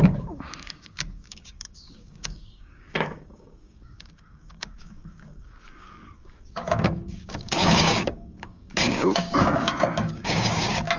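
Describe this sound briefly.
Metal knocks, clicks and scraping as an air conditioning unit is pulled apart for scrap.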